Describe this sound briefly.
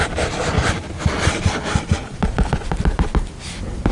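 Pen scratching on paper on a clipboard close to the microphone, writing, with many small ticks.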